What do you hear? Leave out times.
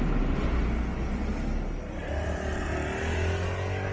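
Road traffic: a motor vehicle passing close by.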